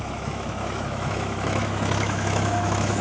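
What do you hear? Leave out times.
Sonalika tractor's diesel engine running steadily under load as it pulls a rotavator through dry soil.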